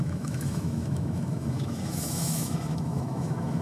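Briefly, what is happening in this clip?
Car engine and road noise heard from inside the cabin of a slowly moving car: a steady low rumble with a few light clicks.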